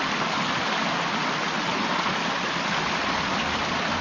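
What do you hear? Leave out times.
A small mountain creek running and splashing over rocks in shallow cascades, a steady rush of water.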